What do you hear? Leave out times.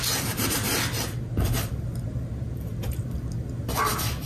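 Paintbrush bristles scrubbing acrylic paint onto a canvas in a run of quick, scratchy strokes.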